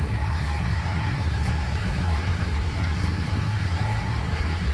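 Cabin noise of a Boeing 787-8 rolling on the ground before takeoff: a loud, steady low rumble from the engines and wheels, with a faint steady whine above it.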